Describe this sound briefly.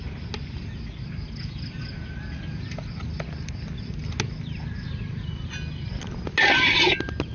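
A wok over a wood fire.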